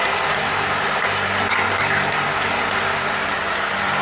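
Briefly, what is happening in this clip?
Onion paste frying in hot oil in a kadai, a steady sizzle, with a few sharp clinks of a spoon against the bowl and pan as the paste is scraped in.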